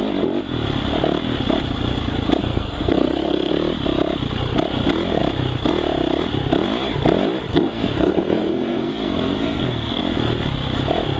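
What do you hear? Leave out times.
Yamaha YZ450F's 450 cc four-stroke single-cylinder engine running under load, its revs rising and falling again and again.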